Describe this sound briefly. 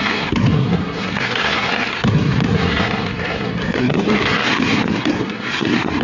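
Fireworks display: aerial shells bursting in quick, dense succession with crackling, a near-continuous run of sharp bangs and crackles.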